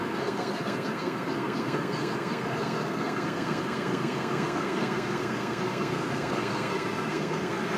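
A vehicle engine running steadily, a low even rumble with no change in pitch or level.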